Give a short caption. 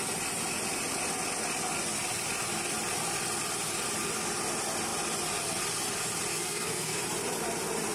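An engine running steadily with a constant hiss, unchanging throughout.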